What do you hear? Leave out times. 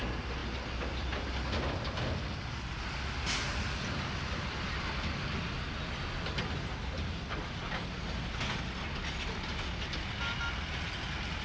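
Steady vehicle and road noise: a deep rumble under a constant hiss, with a few brief knocks now and then.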